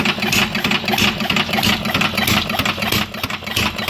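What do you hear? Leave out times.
Replica of Henry Ford's 1893 'Kitchen Sink' engine, a small single-cylinder gasoline engine with a pipe cylinder and a spoked flywheel, running steadily on the bench. Its firing comes as a fast, regular train of sharp pops over the hum of the spinning flywheel.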